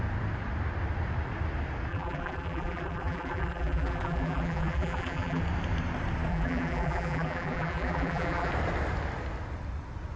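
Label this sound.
car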